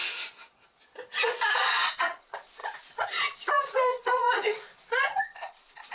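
Two people laughing hard: breathy gasps at first, then a quick run of repeated pitched 'ha-ha' pulses.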